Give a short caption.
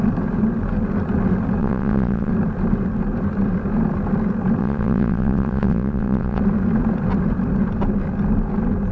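Steady rumbling road and wind noise from a camera mounted on a bicycle riding on asphalt.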